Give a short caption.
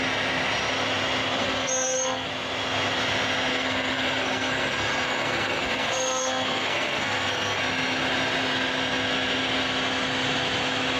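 RT1325V CNC router routing panels out of a wooden board: a steady whine from the spindle and machine over the rough hiss of the bit cutting through the board, with a few brief louder swells.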